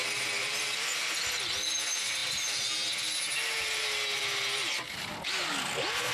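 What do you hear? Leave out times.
Angle grinder running against the steel truck frame, its motor whine wavering in pitch as the disc bites into the metal.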